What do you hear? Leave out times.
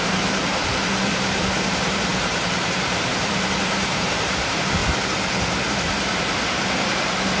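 Aquarium filter and air stones running: a steady hum under constant bubbling and hissing of air in the water.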